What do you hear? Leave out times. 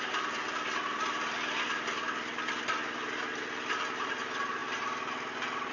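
Areca nut cracking machine driven by its 8 hp diesel engine, running steadily while whole dried areca nuts are fed into the hopper.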